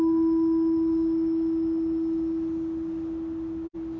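Buddhist bowl bell ringing out after a single strike: one clear, steady tone with fainter higher overtones, slowly fading. It cuts out for an instant near the end.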